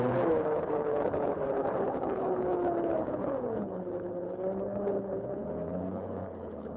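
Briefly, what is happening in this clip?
2012 Arctic Cat F1100 Turbo snowmobile's turbocharged four-stroke three-cylinder engine running hard at speed, revving up and down as the throttle is worked.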